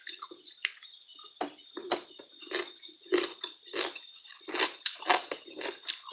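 A person chewing food close to the phone's microphone: short chewing sounds, sparse at first, then about two a second and louder from about one and a half seconds in.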